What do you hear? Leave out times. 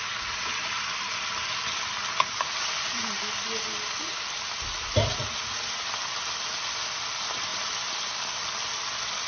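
Beef pieces on the bone sizzling steadily in hot oil in a stainless steel pan.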